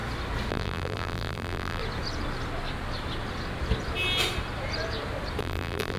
In the streets of the tribe, Traffic sound, Dog barking, Bird cry
Jinfeng Township, 東64鄉道, 3 April 2018, ~16:00